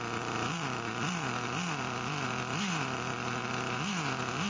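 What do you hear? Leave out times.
Traxxas TRX 2.5 two-stroke nitro glow engine in an RC truck, running and being blipped many times in quick succession, its pitch rising and falling with each rev.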